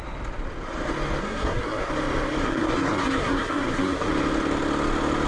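Aprilia RS 125's single-cylinder four-stroke engine running at a steady city cruise, mixed with wind rumble on the microphone. A steady engine hum settles in about a second in.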